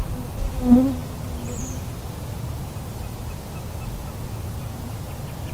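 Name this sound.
insect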